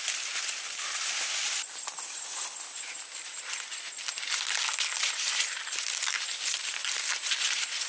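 Dry plant material rustling and crackling with scattered sharp snaps, likely corn stalks and husks being handled. A thin, steady, high insect trill starts about one and a half seconds in.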